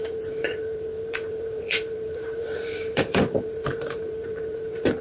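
A few sharp plastic clicks as a marker's cap is pulled off and snapped on while the markers are handled, over a faint steady hum.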